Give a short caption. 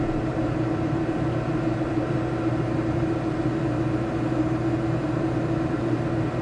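A 12-volt DC marine air conditioner (a 5,000 BTU cool-only unit) running steadily: a constant hum with several held tones from its compressor and blower. It is under full cooling load, drawing just over 28 amps.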